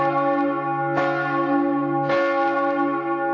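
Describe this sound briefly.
Large bronze church bell (the Michael bell, cast in 1950 by Georg Hofweber of Regensburg) swinging at full swing.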